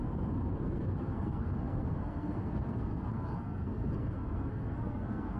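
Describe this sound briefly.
Road traffic noise.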